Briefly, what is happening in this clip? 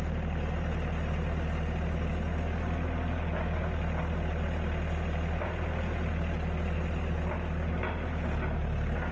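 Bobcat T770 compact track loader's diesel engine running steadily, its pitch shifting a few times, with a few short knocks.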